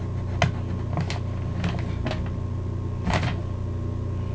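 Scattered light clicks and taps from coloring a drawing by hand at a desk, irregular and a few per second at most, over a steady low electrical hum.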